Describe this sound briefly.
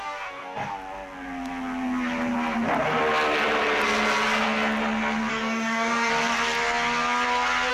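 Racing motorcycle engine accelerating hard through the gears, its pitch climbing and dipping briefly at each upshift.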